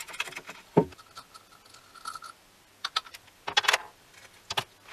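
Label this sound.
handling noise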